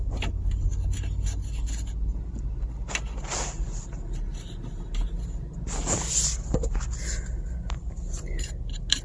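Small scrapes, rubbing and light clicks of fingers threading the retaining nut onto a key start switch barrel, over a faint steady low hum.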